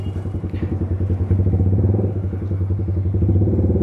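Yamaha R15 V3's single-cylinder engine through a loud aftermarket SC Project exhaust, running at low revs in second gear at walking pace: a rapid stream of exhaust pulses that swells a little with small throttle openings. A brief sharp click comes right at the start.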